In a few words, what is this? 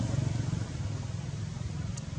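engine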